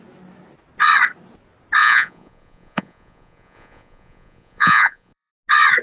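A crow cawing: four harsh caws in two pairs, with a single sharp click between the pairs.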